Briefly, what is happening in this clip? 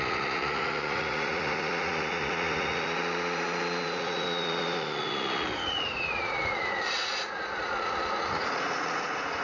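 Engine sound of a radio-controlled Kirovets K-700 model dump truck running steadily and shifting in pitch with the throttle.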